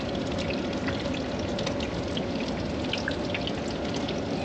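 Panko-crumbed chicken frying in oil in a pan: a steady sizzle with scattered small crackles.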